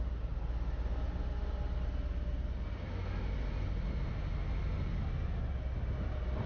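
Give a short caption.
A car driving: a steady low rumble of engine and road noise, with faint engine tones that shift in pitch.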